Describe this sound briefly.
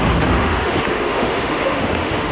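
City street noise: a steady rush of wind on the microphone over traffic.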